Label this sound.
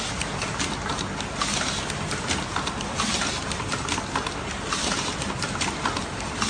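taping machine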